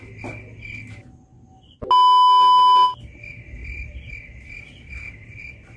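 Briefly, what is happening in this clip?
Crickets chirping in a steady, rapid pulsing trill.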